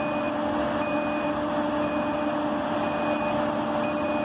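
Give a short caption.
Tracked drilling rig running with a steady machine hum carrying a few steady tones.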